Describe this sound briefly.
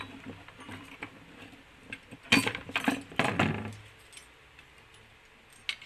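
Light clicks and rattles of a CPU cooler, with its metal heatsink and fan cable, being handled and set down onto a motherboard. They come in a few short bursts.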